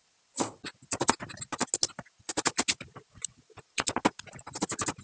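A cleaver chopping pak choi stems on a plastic cutting board: quick knocks of the blade through the stalks onto the board, several a second, in runs with a brief pause near the middle.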